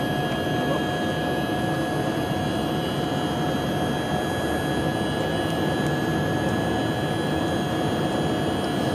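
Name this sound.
engine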